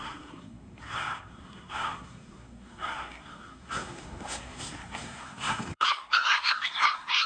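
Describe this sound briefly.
A small dog gives a few short vocal bursts.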